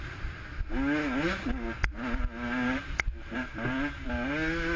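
A 150 dirt bike's engine revving up and down as the throttle is opened and shut over and over through the ride, with two sharp ticks about two and three seconds in.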